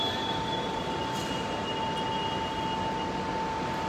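Steady background noise of an airport terminal entrance, with a constant pitched hum running through it and no break.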